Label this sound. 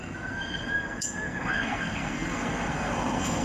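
siren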